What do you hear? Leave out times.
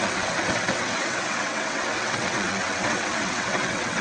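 Case compact track loader's diesel engine running under load while its Centerline HS-57 hydraulic manhole cutter grinds a ring through asphalt around a manhole. The machine noise is steady and even, with no breaks.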